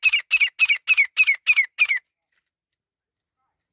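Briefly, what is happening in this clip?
Grey francolin calling.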